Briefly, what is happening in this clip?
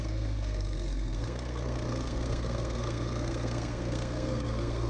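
A small vehicle engine running under way. Its pitch holds steady.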